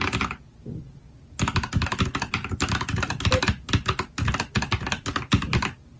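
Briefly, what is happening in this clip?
Fast typing on a NuPhy Halo75 mechanical keyboard.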